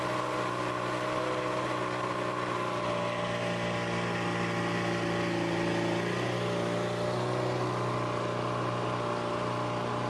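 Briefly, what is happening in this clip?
Small boat's outboard motor running steadily at speed, with water rushing along the hull.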